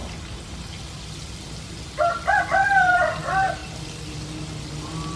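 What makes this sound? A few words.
rooster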